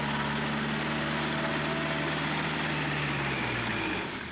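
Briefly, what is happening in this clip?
Kubota L5018 tractor's diesel engine running while it pulls a rotary tiller through paddy mud.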